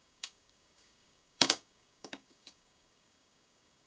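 Handling clicks of an Apple Watch against its magnetic charging puck: a small click, one louder clack about one and a half seconds in, then a few light clicks.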